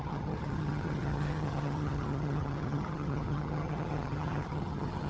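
Motorcycle engine running at a steady pace while riding, under heavy wind noise on the microphone.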